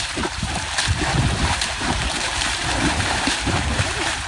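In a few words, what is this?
horse splashing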